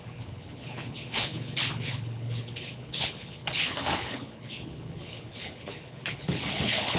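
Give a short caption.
Scattered wooden clunks and knocks as a circular saw and a board are handled on a plywood cutting jig.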